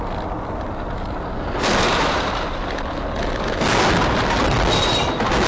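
Dash-cam audio of a car in a crash: loud, distorted road and wind noise that from about one and a half seconds in turns into a dense run of crashing impacts and rattling as the car leaves the road and tumbles.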